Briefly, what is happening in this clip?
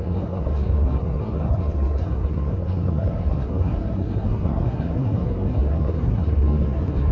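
Steady low rumble of a Mercedes-Benz OH 1626 coach's engine and tyres at cruising speed, heard from inside the cabin, swelling a little now and then with faint rattles.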